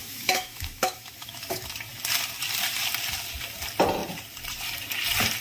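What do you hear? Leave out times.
Udon noodles and vegetables sizzling as they are stir-fried in a stainless-steel pan. A metal spatula clicks and scrapes against the pan several times as the noodles are tossed.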